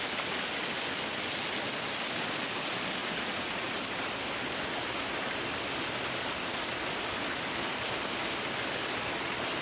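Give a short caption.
Heavy rain mixed with hail pouring down in a loud, steady rushing hiss.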